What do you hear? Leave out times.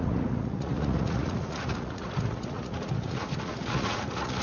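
Thunderstorm.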